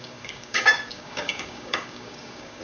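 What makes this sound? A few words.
fork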